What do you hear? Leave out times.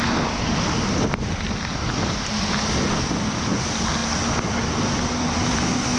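Jet ski running fast across the water, its engine a steady hum under heavy wind noise on the microphone and rushing spray.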